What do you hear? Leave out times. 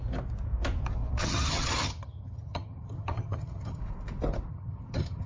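Hand ratchet with an extension and 10 mm socket clicking as it turns out a strut-mount bracket bolt.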